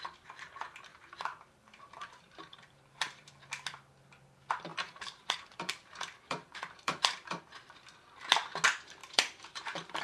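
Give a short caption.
Toy plastic handcuffs and their chains being fiddled with as the locks are picked.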